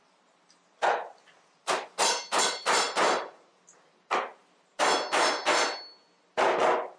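A small hand tool striking an object on a hard desktop: about thirteen sharp knocks, in quick runs of about three a second with short pauses between.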